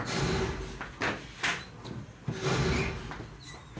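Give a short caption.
Hand screen printing of foam sandal soles: a hinged wooden screen frame knocks down onto the bench and is lifted again while ink is drawn across the screen.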